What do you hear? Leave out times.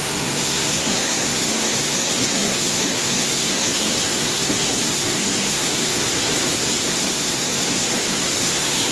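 Steady hiss of water spraying inside a heavy-component cleaning (industrial parts-washing) machine.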